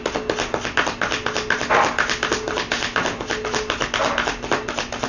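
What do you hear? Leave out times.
Tarot deck being shuffled by hand.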